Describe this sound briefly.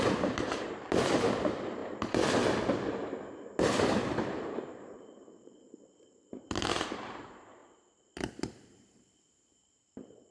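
A 22-shot consumer firework cake, Winda's Neon Orange, firing its shots one after another.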